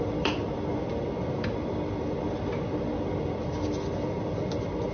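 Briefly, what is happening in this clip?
Steady kitchen background noise with a few sharp clinks of kitchenware.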